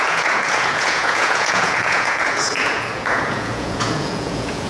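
Audience applauding, the clapping thinning and dying away about three seconds in, leaving a few last scattered claps.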